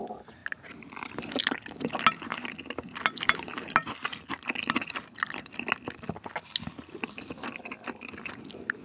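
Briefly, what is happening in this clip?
Close-miked eating of saucy instant black-bean noodles (Jjapagetti).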